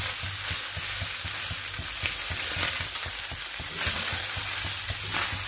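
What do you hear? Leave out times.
Rice with onion and peppers sizzling in a frying pan as it is stirred: a steady frying hiss with a few sharper knocks of the utensil against the pan.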